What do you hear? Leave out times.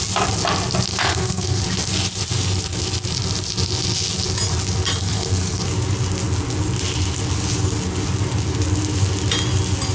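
Garlic slices sizzling in oil on a hot steel teppanyaki griddle, a steady frying hiss, with metal spatulas scraping and clicking against the plate now and then.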